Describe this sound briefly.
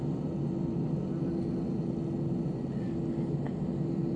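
Cabin noise inside an Airbus A319 taxiing at low power: a steady jet-engine hum with one constant tone running through it.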